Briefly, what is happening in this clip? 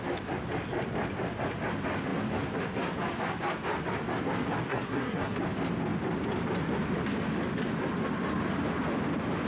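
Vintage steam locomotive working hard as it approaches and passes.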